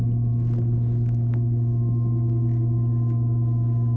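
Steady electric hum inside an S-Train carriage: a low drone with several constant higher tones above it and faint scattered ticks and rattles.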